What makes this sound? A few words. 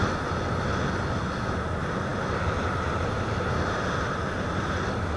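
wind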